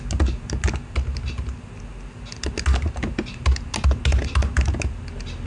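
Typing on a computer keyboard: a run of quick keystrokes that slows about one and a half seconds in, picks up again in a fast burst, then stops about four and a half seconds in.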